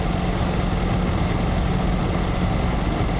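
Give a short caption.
Honda X-ADV 750's parallel-twin engine and dual-clutch transmission running while the bike is ridden and accelerates, under road and wind noise, recorded to show the dealer a transmission noise.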